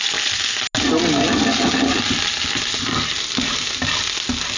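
Chopped garlic and chili sizzling in hot oil in a non-stick frying pan while a wooden spatula stirs them. The sound cuts out for an instant about a second in.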